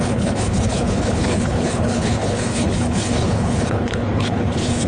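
Plastic scraper card rubbed across a steel nail-stamping plate in short scraping strokes, a run of them near the start and a few more about four seconds in, over a low steady hum.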